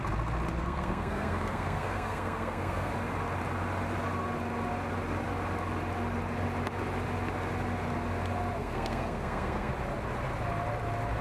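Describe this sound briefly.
GAZ-66 army truck's engine working hard as the truck churns through deep forest mud.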